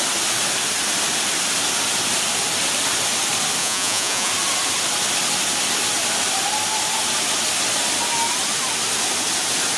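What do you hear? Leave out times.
Steady, even rush of an artificial waterfall pouring into a pool.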